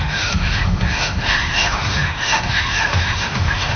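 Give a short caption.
Whisk stirring butter into a sauce in a pan on low heat: a continuous light scraping, with a faint sizzle underneath.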